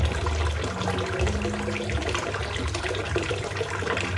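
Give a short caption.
Water pouring from a fountain spout and an inlet pipe into a small garden fish pond, splashing steadily.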